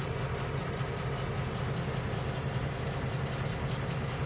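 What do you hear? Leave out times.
MP15AC switcher locomotives' two-stroke 12-cylinder EMD diesel engines running steadily.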